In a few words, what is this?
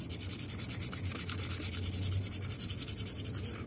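sandpaper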